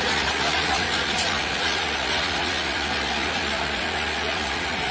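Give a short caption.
Paddy combine harvester running steadily, its engine and threshing machinery making a loud, even mechanical din as it unloads grain through its overhead auger.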